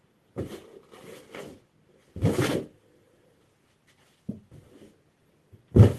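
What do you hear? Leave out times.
Latex balloons stomped underfoot on a carpeted floor: a series of sharp bangs and thuds.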